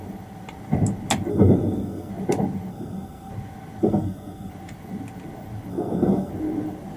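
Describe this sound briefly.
Sunrise Izumo sleeper train running, heard inside a compartment: uneven low rumbling swells with scattered sharp clicks and creaks, over a faint steady hum.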